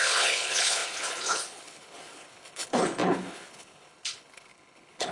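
Water poured from a glass carafe into the steel bowl of a cooking robot, splashing steadily and fading out about one and a half seconds in. Then the glass carafe is set down on the worktop with two quick knocks, followed by a lighter click.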